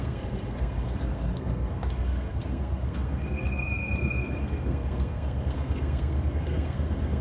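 Distant rail-yard noise: a steady low rumble of freight trains and cars moving through a large classification yard, with faint ticks and a brief high-pitched squeal about three and a half seconds in.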